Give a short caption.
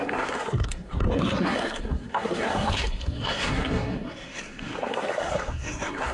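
Shallow seawater sloshing and splashing irregularly, as of someone wading.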